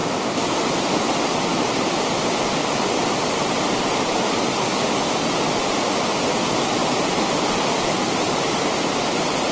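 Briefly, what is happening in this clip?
Waterfall pouring down a rock face: a steady, loud rush of falling water.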